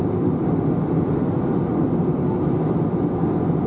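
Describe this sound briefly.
Steady cabin noise of an Airbus A320 in flight, heard from a window seat over the wing: the low, even drone of the jet engines and rushing airflow, with a faint steady tone running through it.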